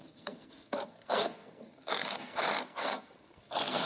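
Ratchet wrench clicking in a run of short strokes, about five strong ones, as bolts on the drive-shaft coupling at the engine flywheel are backed out.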